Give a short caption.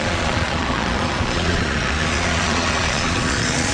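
Busy street traffic: cars and a van driving past close by, engines and tyres running steadily, with trams rolling slowly through the junction behind them.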